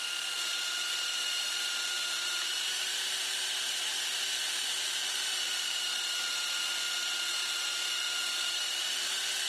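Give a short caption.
Craftsman belt sander running with a steady high whine.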